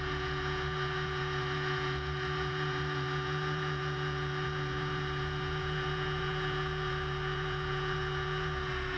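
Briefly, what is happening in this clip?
Radio-controlled helicopter's motor and rotor running steadily, heard from on board.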